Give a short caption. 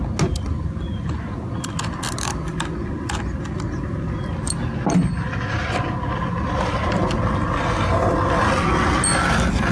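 Scattered small clicks and knocks of a screwdriver and screws against a plastic instrument cluster housing as its screws are driven in.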